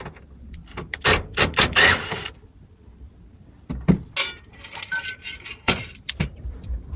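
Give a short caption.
Irregular clinks, knocks and metallic rattles of hand tools and screws on the sheet-metal casing of an Actron Air indoor unit as its top panel is unscrewed and taken off.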